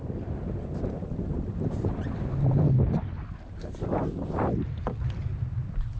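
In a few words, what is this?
wind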